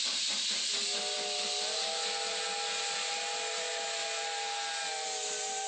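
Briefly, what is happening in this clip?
ČSD class 555.0 steam locomotive 555.0153, a two-cylinder ex-German class 52 2-10-0, working hard on departure. Its exhaust beats come in a steady rhythm and grow louder as it approaches, with steam hiss.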